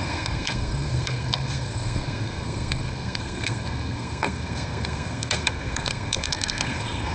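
Brocock Atomic XR .22 PCP air pistol's side-lever action being worked between shots: a scattered series of sharp mechanical clicks and clacks, a few spaced out and then a quicker run about five and a half to six and a half seconds in.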